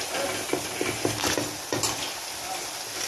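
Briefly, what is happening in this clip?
Steel spoon scraping and clicking against an aluminium kadai while potato rings fry in oil with a faint sizzle.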